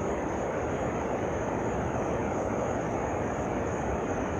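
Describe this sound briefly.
Steady rush of falling water from a waterfall, with a continuous high insect drone above it.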